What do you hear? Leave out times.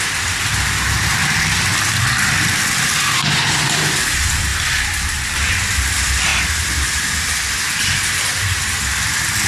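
Lego 12v train (726 Western Express) running on plastic track.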